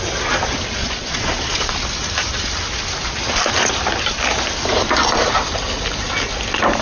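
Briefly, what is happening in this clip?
Sounds of food being handled and eaten: several short, sharp crunches and crackles over a steady faint hiss.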